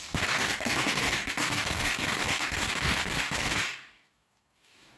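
A strip of flash firecrackers (Ghost Platinum Flash Crackers) going off in a rapid, uneven string of loud bangs. It starts about a third of a second in and stops near four seconds in.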